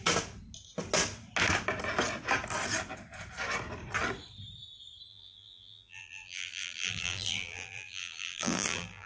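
Shimano XTR M970 shifter and its steel inner cable being handled as the cable is drawn out of its housing: a run of clicks and rattles, a thin scraping hiss from about halfway in, and one sharp knock near the end.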